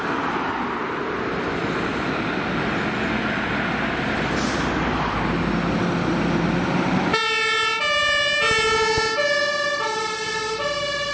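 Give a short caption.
A Scania fire engine's diesel engine pulls away under power.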